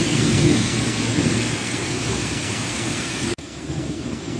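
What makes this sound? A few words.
thunder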